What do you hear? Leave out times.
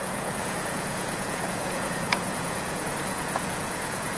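Steady background noise with three short clicks, the last one the loudest.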